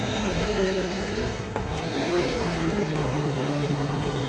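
Motorcycle engines running and revving, several pitches drifting up and down together and shifting about two seconds in.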